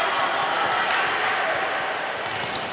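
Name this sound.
game horn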